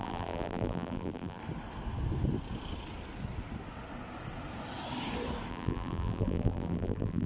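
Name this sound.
wind noise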